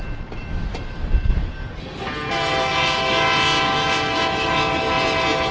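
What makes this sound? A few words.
train horn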